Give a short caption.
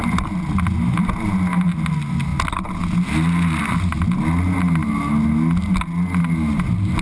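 Sea-Doo personal watercraft running at speed over chop.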